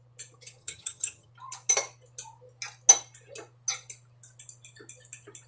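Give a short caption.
Irregular small clicks and taps of a hand mixing cold rice and beaten egg in a bowl.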